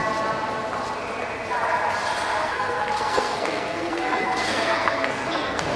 budapest, Nyugati pályaudvar, west station
station atmo with announcements and train noises
international city scapes and social ambiences
Magyarország, European Union